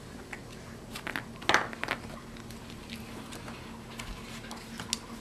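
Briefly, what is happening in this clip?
Boston Terrier puppy moving about and chewing in a padded dog bed: scattered small clicks and rustles.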